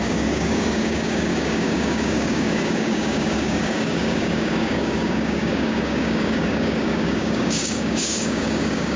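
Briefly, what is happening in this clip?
Mack tri-axle dump truck's diesel engine running at a steady, even pitch while it manoeuvres.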